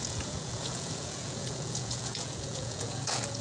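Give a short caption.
Gram-flour-battered potato and onion pakoras frying in hot oil in a small kadhai: a steady sizzle with small crackles. Two sharp knocks cut through it.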